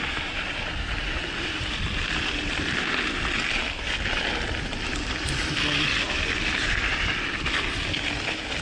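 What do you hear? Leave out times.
Mountain bike ridden down a flow trail: tyres rolling and rattling over hard, frozen ground, with wind rushing over a chest-mounted action camera's microphone.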